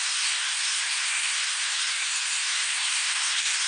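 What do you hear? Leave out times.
Steady rushing water of a river and waterfall, an even hiss with no distinct events.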